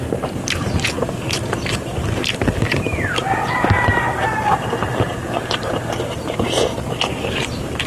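Close-up eating sounds: chewing and wet mouth clicks as a handful of rice and fish is eaten by hand. A rooster crows in the background about three and a half seconds in.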